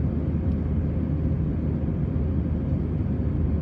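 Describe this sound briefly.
Steady cabin noise of an Airbus A320-family jet airliner climbing after takeoff, heard from a window seat over the wing: an even rumble of engines and airflow with a faint steady hum.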